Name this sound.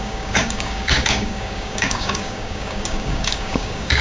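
computer keyboard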